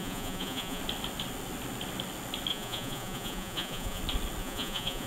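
Computer keyboard typing: faint, irregularly spaced key clicks as a line of text is typed.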